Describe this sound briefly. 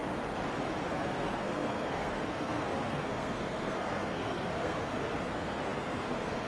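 Steady, even rush of water, with no breaks or separate sounds.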